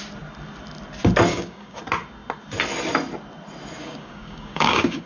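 A plastic yogurt tub and a ceramic saucer are handled on a granite countertop, with the tub's plastic lid scraping as it is pulled off. There are two sharp knocks, one about a second in and a louder one near the end, with smaller clicks between.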